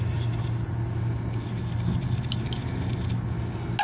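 Steady low hum and hiss, with a few faint ticks midway and one sharp click near the end, from handling a PVC tee fitting and an open can of PVC primer.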